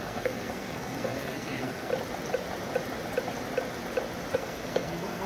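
Steady rain with a moktak (wooden fish) struck in an even beat of about two and a half knocks a second. A monk's sustained sutra chanting comes in near the end.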